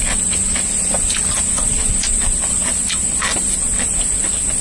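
Steady high-pitched drone of insects, with scattered faint clicks and taps every half second to a second.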